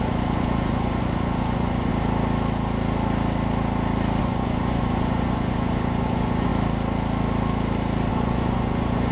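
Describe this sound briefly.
Briggs & Stratton Vanguard engine on a Coleman Powermate PM 5000 portable generator running at a steady, unchanging speed, quiet for a generator.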